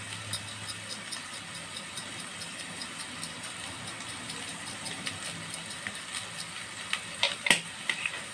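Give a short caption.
Shrimp paste with tomatoes sautéing in a stainless steel pan: a steady low sizzle, with a metal spatula now and then clinking and scraping against the pan.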